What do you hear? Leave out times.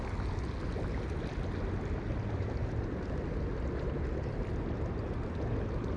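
Splash-pad fountain jets arcing onto wet stone paving, making a steady rush of falling water with a heavy low rumble.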